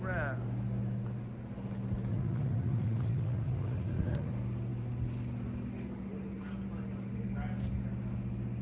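Steady low mechanical hum at an unchanging pitch, like an engine or machine running, slightly louder around two and a half to three and a half seconds in; brief voices near the start.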